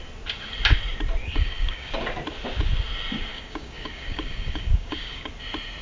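A sharp metallic click about half a second in as the QB 78 CO2 air rifle's bolt is worked, followed by soft handling bumps as the rifle is settled on the rest, with birds chirping throughout.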